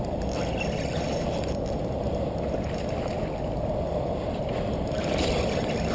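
Steady low rush of flowing creek water, with a couple of brief faint scratchy sounds near the end.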